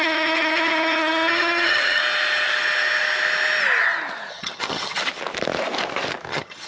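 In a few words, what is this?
electric motor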